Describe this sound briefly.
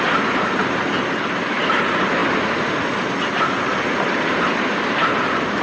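Steady, dense mechanical running noise of machinery, like works or wheels in motion, with faint higher clinks now and then.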